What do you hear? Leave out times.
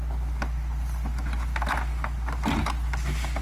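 Irregular plastic clicks and rattles of wiring-harness connectors being unplugged from a Tesla Model S front door panel.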